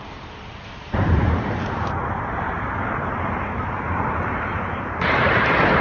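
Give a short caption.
Wind buffeting a phone microphone outdoors, a rumbling hiss with no clear tone.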